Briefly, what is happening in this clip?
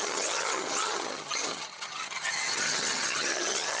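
Traxxas X-Maxx 8S RC monster truck's stock 1200 kV Velineon brushless motor and drivetrain whining, the pitch rising and falling over and over with the throttle as it drifts with its tyres spinning on ice and snow.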